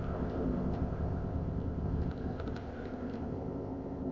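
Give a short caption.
Steady engine drone from a passing motor.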